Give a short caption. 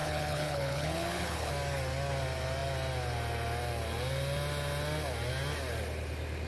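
Chainsaw running and cutting into a fallen tree trunk, its engine pitch wavering up and down as it works in the cut.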